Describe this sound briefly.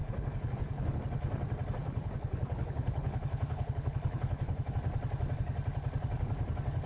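ATV (quad) engine running steadily.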